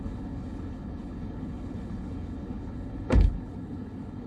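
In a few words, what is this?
car door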